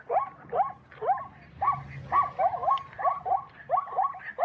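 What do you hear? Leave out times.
Zebra barking call.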